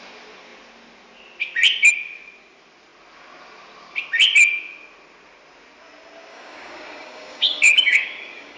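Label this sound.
songbird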